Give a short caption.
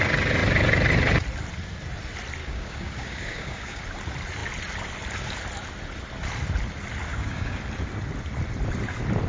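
Outdoor shoreline ambience.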